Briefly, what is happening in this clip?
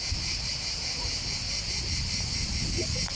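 Insects chirring steadily in a high, even chorus, over a low rumble.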